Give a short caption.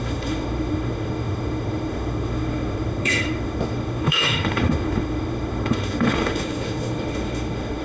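Metal cutlery clinking against a ceramic dinner plate.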